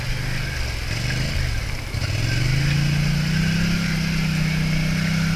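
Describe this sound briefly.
Can-Am quad (ATV) engine running under throttle on a rough climbing trail. Its pitch rises and falls with the throttle and dips sharply several times as it eases off.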